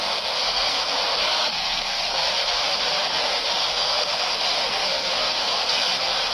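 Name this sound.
radio static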